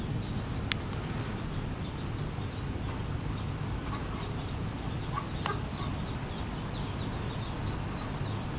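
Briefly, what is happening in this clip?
Mallard ducklings peeping constantly, many short high peeps overlapping, over a steady low rumble.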